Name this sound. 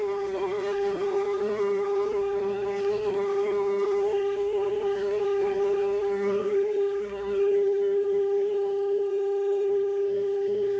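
CNC router spindle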